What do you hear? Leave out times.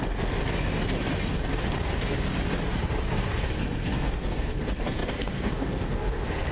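Freight train cars (covered hoppers and boxcars) rolling steadily past close by: a continuous rumble and clatter of steel wheels on rail.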